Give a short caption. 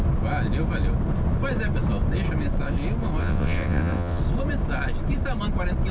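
Mercedes-Benz Atego 3030 truck's six-cylinder diesel engine and tyres droning steadily at highway cruising speed, with indistinct voices heard over it.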